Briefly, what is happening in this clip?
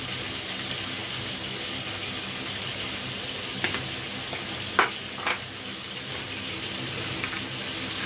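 Chicken pieces sizzling steadily in hot oil in a frying pan over a high gas flame.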